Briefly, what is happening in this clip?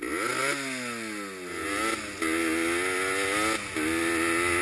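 Honda MTX 125 single-cylinder two-stroke enduro motorcycle engine under way at steady revs.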